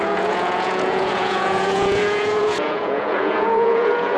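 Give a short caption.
Several open-wheel single-seater race car engines at high revs running through a corner and passing one after another, their overlapping pitches rising and falling with throttle and gear changes.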